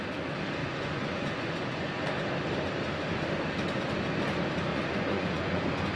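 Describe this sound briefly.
Walt Disney World monorail running along its beam, heard from inside the car.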